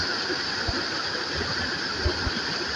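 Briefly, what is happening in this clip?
Steady rush of a waterfall pouring over a rock lip.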